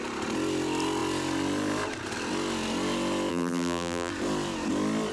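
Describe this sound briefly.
Two-stroke dirt bike engine being ridden hard, its pitch rising and falling over and over as the throttle is worked and gears change.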